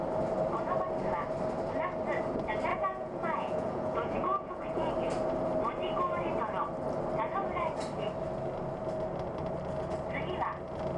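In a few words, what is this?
bus engine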